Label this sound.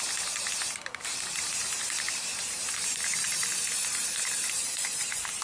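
spray paint can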